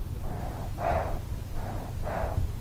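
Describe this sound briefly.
A young child breathing softly in sleep.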